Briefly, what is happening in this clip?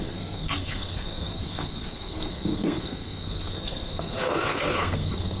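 Crickets trilling steadily in the background. Over them come intermittent close eating sounds: chewing and lip smacks as rice and chicken are eaten by hand.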